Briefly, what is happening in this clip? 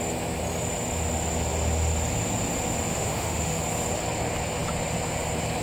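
Summer yard ambience: insects keep up a steady high-pitched drone, with a low steady hum underneath.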